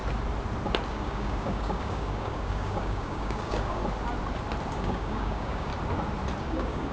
berlin, schwarzer kanal, inside the tent - berlin, schwarzer kanal, inside the tent
ambient people, tent, rain, construction